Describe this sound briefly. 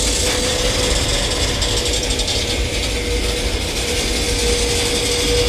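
Coal train wagons rolling past on the rails: a steady rumble of wheels on track with a continuous whine running over it.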